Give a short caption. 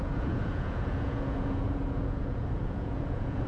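Steady mechanical drone of a cruise ship's funnel ventilation and machinery, a constant rushing noise with a faint even hum through it.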